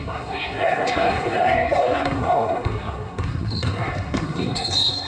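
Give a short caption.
Basketball bouncing on a hardwood gym floor during play, with people's voices calling out over it in the hall.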